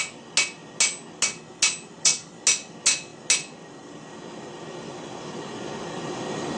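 Hand hammer blows on a red-hot steel bar on an anvil, each strike ringing briefly, about two and a half blows a second; nine blows, then the hammering stops a little under three and a half seconds in. A low rushing noise then grows louder, and one more blow lands near the end.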